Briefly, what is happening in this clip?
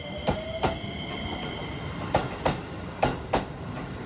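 Keisei 3050-series electric train (set 3056) running past at low speed. Its wheels click over the rail joints, mostly in pairs, over a steady rumble and a steady high whine.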